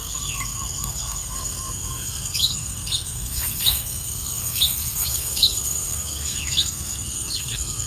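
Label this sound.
rooster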